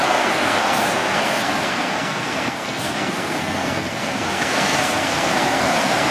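Surf on a sandy beach: shallow waves washing up over the sand and draining back, a steady rush of water.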